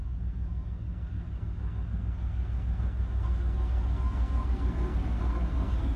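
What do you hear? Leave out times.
An LDZ 2M62U double-section diesel locomotive, with two-stroke diesel engines, passes close by hauling freight wagons.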